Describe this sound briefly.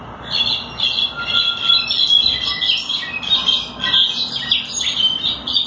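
Brown-backed solitaire (Myadestes occidentalis) singing.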